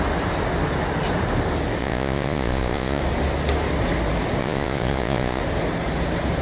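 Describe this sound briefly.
Steady rain falling, an even hiss.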